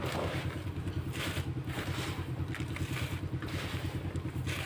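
An engine idling with a steady low drone, the loudest sound throughout. Over it, a plastic grow bag and dry potting mix rustle and scrape in short bursts as they are handled, several times.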